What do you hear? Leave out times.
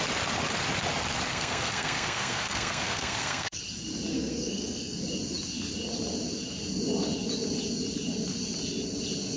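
Outdoor ambience in three cuts.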